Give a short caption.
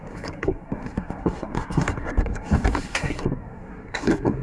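Packaging being handled: irregular rustling with a string of knocks and taps as a cardboard phone box and its wrapping are moved about.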